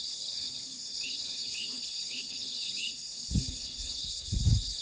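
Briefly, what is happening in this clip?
Dense, steady, high-pitched chorus of insects such as crickets or cicadas.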